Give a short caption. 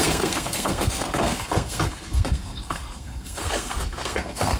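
Kittens scampering and pouncing on the padded fabric floor of a pop-up playpen.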